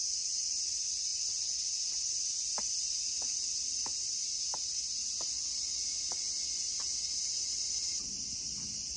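A dense summer chorus of cicadas: a steady, loud, high-pitched buzz that does not let up. Faint ticks of footsteps come at an even walking pace in the middle of it.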